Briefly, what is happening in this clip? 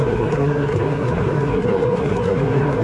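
1975 Chevrolet Caprice's V8 idling steadily.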